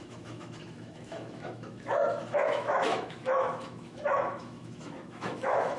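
A dog barking in a run of about seven short, loud barks, starting about one and a half seconds in.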